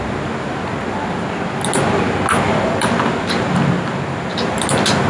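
Sharp, separate clicks of a computer mouse and keyboard being worked, irregular and starting about one and a half seconds in, over a faint steady room hiss.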